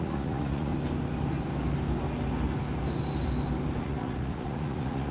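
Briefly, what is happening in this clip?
Steady low mechanical drone of factory machinery.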